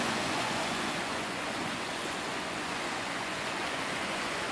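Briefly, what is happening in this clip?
Sea surf washing over a rocky reef shore.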